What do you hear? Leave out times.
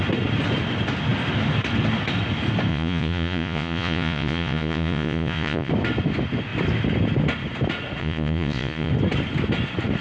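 Passenger train running along the line, heard from aboard: a steady rumble of the carriage with the wheels clattering over the rail joints.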